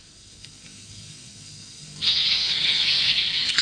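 A faint low hum, then about two seconds in a sudden, steady high chatter of birds chirping begins.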